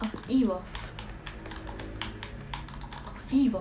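Irregular clicking of keys being pressed, like typing, going on throughout, with two short vocal sounds, one about half a second in and one near the end.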